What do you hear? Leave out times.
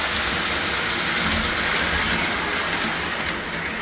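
O-gauge model train running on the layout's track: a steady motor hum and the rumble of wheels on the rails.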